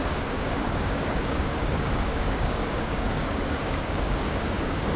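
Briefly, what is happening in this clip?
Steady heavy rainfall.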